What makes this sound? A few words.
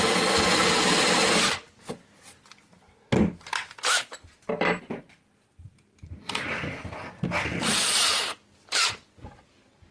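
cordless drill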